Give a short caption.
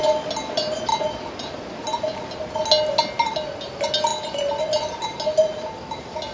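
Sheep bells clanking continuously in an uneven, jangling rhythm.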